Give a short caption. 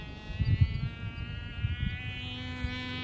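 Cox .049 Tee Dee two-stroke glow engine running flat out on a small model airplane in flight: a high, buzzing whine. Its pitch slowly rises and falls in waves as the plane moves overhead.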